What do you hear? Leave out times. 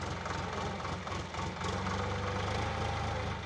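HMT 5022 tractor's diesel engine running steadily under load as the tractor strains to drive its rear wheel out of a mud pit, with a few sharp clunks.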